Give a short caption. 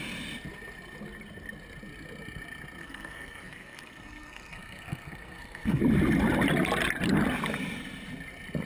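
Scuba regulator exhaust bubbles.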